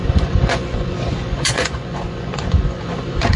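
Hand-cranked Stampin' Up! Cut & Emboss machine running a plate sandwich with a circle die through its rollers, a low rolling rumble with sharp clicks, two about a second apart and a few more near the end.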